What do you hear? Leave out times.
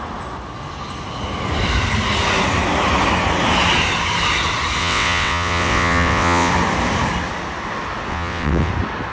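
JR Kyushu 783 series limited express electric train running past on the rails, its wheels and running gear rumbling.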